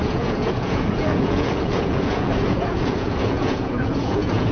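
Zonda YCK6128HC city bus running steadily, its Cummins ISB diesel engine and road noise making an even rumble.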